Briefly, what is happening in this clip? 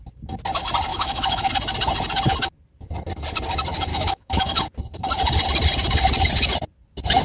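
Hacksaw cutting through a wooden axe handle, trimming the stub off above the axe head's eye. Steady back-and-forth rasping with a squealing ring from the blade, broken by a dozen or so abrupt short gaps.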